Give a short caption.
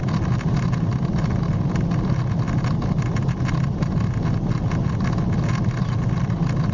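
Steady cabin noise of a Boeing 777-300ER climbing at cruise-like speed, heard inside the cabin by the window: a deep, even roar from its GE90 turbofans and the air rushing past the fuselage.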